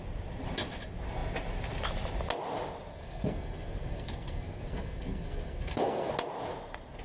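Pistol shots fired one at a time at an uneven pace, about seven of them, each with a short echo off the walls of an indoor shooting range, over a steady low rumble.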